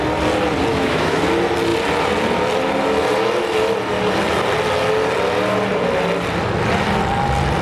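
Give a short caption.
Several demolition derby cars' engines revving hard at once, their pitch repeatedly rising and falling as the drivers accelerate and back off, with the knocks of cars colliding mixed in.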